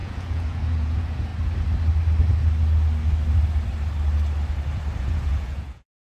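Toyota Corolla hatchback drawing up slowly to the kerb to park, a steady low engine and road rumble that grows a little louder as it nears, then cuts off suddenly about five and a half seconds in.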